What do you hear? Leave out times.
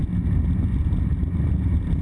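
1976 Ford Mustang II Cobra II's 302 V8 heard from inside the car under hard throttle.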